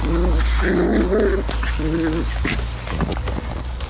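Puppies playing and giving three short, high-pitched whining yips within the first couple of seconds, then quieter.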